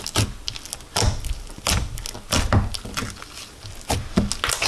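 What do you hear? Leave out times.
Icy slime, a thin slime mixed with fake snow pieces and jumbo foam beads, crackling and popping in quick irregular clicks as hands stretch, fold and press it. This is the sizzle and crunch of icy slime.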